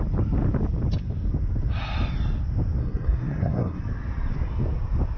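Wind buffeting the microphone as a steady, ragged low rumble, with a brief hiss about two seconds in.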